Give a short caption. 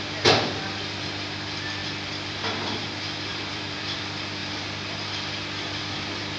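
U-bend annealing machine humming steadily while it heats a carbon steel U-bend tube clamped by its ends.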